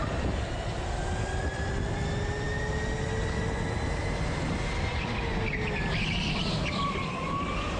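Go-kart's drive motor whining under way, its pitch slowly rising and dipping with speed through the corners, over a heavy rumble of tyres and chassis, with a brief hiss about six and a half seconds in.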